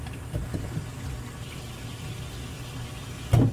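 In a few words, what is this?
running water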